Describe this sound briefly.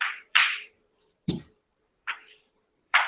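Chalk writing on a blackboard.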